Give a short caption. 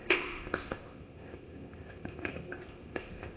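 Light clicks and taps of hard plastic as a water-filled wearable breast pump's cup and shield are handled and turned over.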